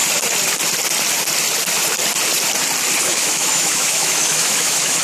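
Shallow stream running over rocks: a steady watery rush. Short high-pitched ticks come about three times a second at first, then thin out and stop about halfway through.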